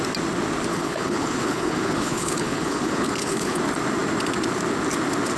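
Gas cartridge stove burner running with a steady rush under a pan of frying bread rolls, with a few light knife clicks as an onion is sliced by hand over a pot.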